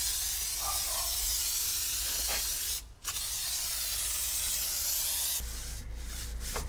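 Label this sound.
car washing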